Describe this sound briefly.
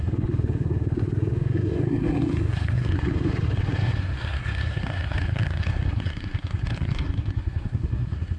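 Honda Big Red ATC 200 three-wheeler's single-cylinder four-stroke engine running under way through tall grass, with vegetable oil as its engine oil and sounding normal.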